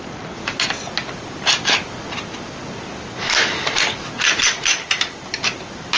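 Smith & Wesson M&P9 pistol being reassembled by hand: sharp clicks as the slide goes back onto the frame. A few faint clicks come first, then a quick run of louder clicks about three and a half to five seconds in, and one more near the end.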